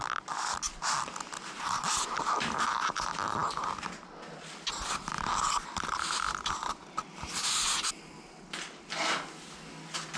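Irregular scuffing, rustling and clicking in loose bursts: clog-shod footsteps shuffling on a concrete floor.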